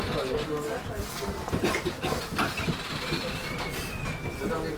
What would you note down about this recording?
entrance room to the cafe on the top of the mountain. a few tourists talking. wind penetrating through chinks in the wooden walls. coin pressing machine clatter. (sony d50)